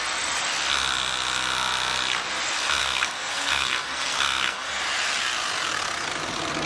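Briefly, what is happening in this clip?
Corded hammer drill boring a pilot hole through the wooden bottom plate into the concrete slab for a Tapcon anchor.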